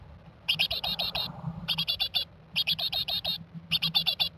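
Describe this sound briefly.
Japanese tit nestlings calling from inside the nest box.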